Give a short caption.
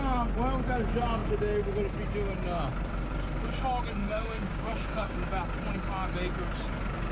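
Farm tractor's diesel engine running steadily, a constant low drone.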